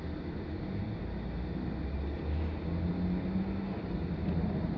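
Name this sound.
jet engine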